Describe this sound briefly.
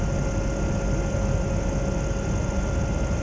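Steady drone of a Zeppelin NT airship's propeller engines heard inside the passenger gondola: a constant low hum with two steady whining tones above it.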